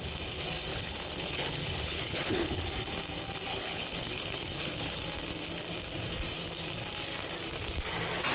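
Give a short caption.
Self-shielded flux-core welding arc (Lincoln NR-305 wire, 5/64 in) burning continuously with a steady crackle and sputter. A few sharper pops stand out.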